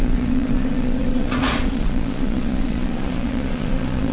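Steady mechanical hum holding an even pitch, with one short clatter about one and a half seconds in.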